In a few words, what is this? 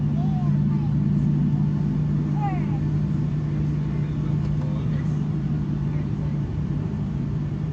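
jet engine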